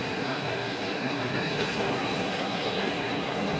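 Kawasaki T-4 jet trainers' twin turbofan engines running steadily as the jets roll along the runway, a constant jet rush with a thin high whine over it.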